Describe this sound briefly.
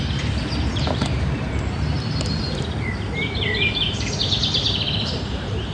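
Outdoor ambience of small birds chirping and warbling in two spells.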